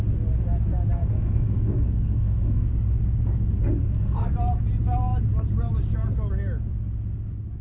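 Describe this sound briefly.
Steady low drone of the party boat's engine.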